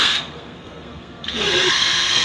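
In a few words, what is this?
drill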